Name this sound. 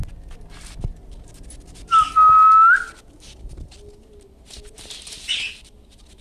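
whistle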